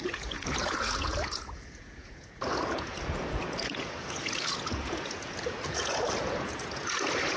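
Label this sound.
kayak paddle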